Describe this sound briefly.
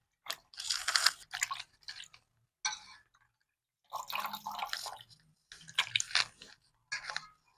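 Raw chicken pieces washed by hand in turmeric water in a steel bowl: irregular bursts of splashing and wet squelching with short pauses between handfuls, and a few sharp clicks.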